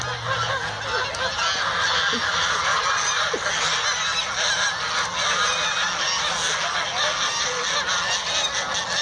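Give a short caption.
A flock of domestic geese honking without a break, many calls overlapping, as the agitated birds squabble among themselves.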